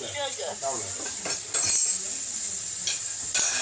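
Food sizzling in a frying pan while a utensil stirs and scrapes against the pan, with a few louder clanks and scrapes, the loudest about halfway through and another near the end.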